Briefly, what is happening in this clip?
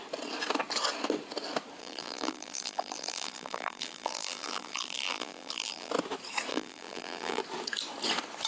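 Soft, fluffy shaved ice being chewed and crunched: a continuous run of irregular small crunches and crackles.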